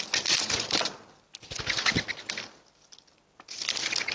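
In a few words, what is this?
bird wings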